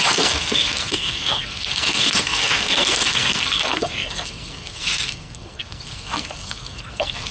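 Water sloshing and splashing as a long-handled dip net is swept through shallow canal water to scoop for fish, with scraping and rustling strokes. Busiest in the first half, then quieter with a few scattered knocks and rustles.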